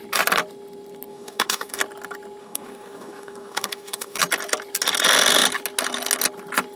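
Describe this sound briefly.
Small metal parts, a bolt and its washers, clicking and clinking as they are handled on the bench.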